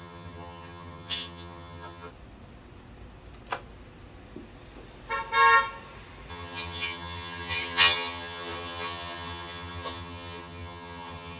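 Light metallic clinks and taps of tools and engine parts being handled, loudest as a quick cluster about two-thirds of the way in. About halfway through, a short high tone sounds for half a second.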